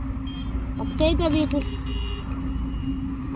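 A person's voice briefly, about a second in, over a steady low hum and rumble.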